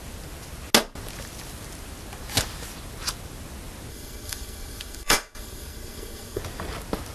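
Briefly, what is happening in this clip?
Stiff decorated pages of a ring-binder journal being turned, each landing with a sharp slap.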